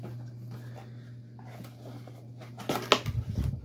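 Cardboard toy packaging being handled: the box's top flap opened and the inner box slid out. There are light scrapes, then a cluster of louder scuffs and knocks about three seconds in, over a steady low hum.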